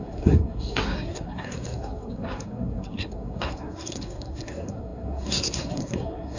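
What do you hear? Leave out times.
A small slime being stretched and squeezed by hand, giving faint sticky crackles and small popping clicks.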